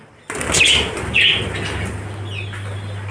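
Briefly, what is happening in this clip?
A flock of budgerigars chattering, with many overlapping short chirps and warbles and occasional wing flapping.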